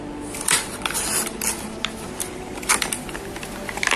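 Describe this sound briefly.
Clear plastic packaging bag crinkling and rustling as it is handled, with scattered small clicks.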